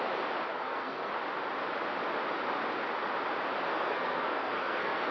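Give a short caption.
Steady rush of wind over a Mini Talon RC plane's onboard Runcam 2 camera in flight, with a faint steady tone from the plane's electric motor and propeller under it.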